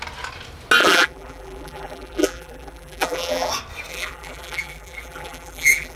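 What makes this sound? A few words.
cooking pot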